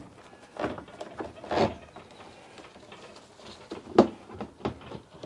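A handful of short knocks and scrapes as a fuel pump assembly is handled and turned inside a motorcycle fuel tank while a wire is fed through. The sharpest clunks come at the start and about three and a half seconds in.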